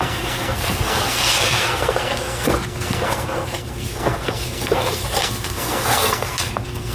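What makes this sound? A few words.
cardboard box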